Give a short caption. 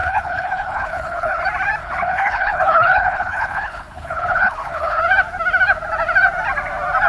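A chorus of mountain brown frogs (Rana ornativentris) calling: many short croaks overlapping without a break.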